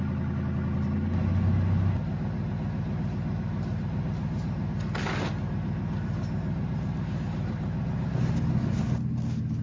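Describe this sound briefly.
Ford F-150 pickup's engine idling steadily.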